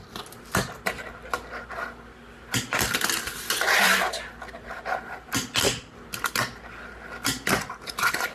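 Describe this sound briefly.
Fingerboard being popped, flicked and landing on a tabletop in repeated laser flip attempts.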